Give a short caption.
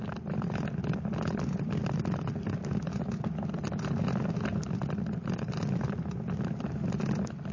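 Steady rush of wind noise and tyre rumble from a moving bicycle, picked up by a camera mounted on the bike.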